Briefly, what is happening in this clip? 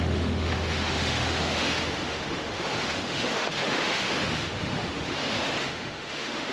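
Wind rushing over the microphone and sea water washing along the hull of a sailing yacht under way in a swell, rising and falling in repeated surges.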